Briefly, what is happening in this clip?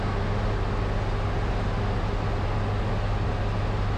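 MSRTC bus running on the road, heard from inside the cabin: a steady engine drone with road noise.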